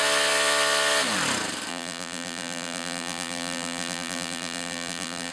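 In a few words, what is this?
model engine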